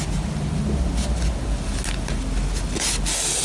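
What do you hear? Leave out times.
Cotton fabric and thread being handled and rubbed during hand sewing, giving a faint rustle.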